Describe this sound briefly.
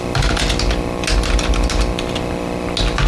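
Computer keyboard typing: scattered key clicks in a few short runs as shell commands are entered, over a steady background hum.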